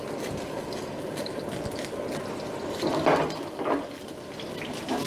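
Floured salmon escalope sizzling as it fries in hot olive oil in a frying pan on a gas burner. Twice, about three seconds in, the sound briefly grows louder as the pan is moved by its handle.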